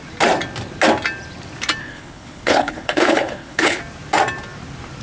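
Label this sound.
knocks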